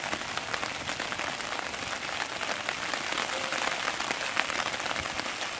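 Rain falling hard: a steady, even hiss of many small drop ticks.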